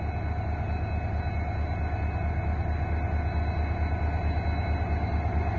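WDG4 diesel-electric locomotive's 16-cylinder two-stroke EMD engine under load as it hauls a train out of the station, a steady low throb with a faint whine above it, growing slowly louder as the locomotive draws near.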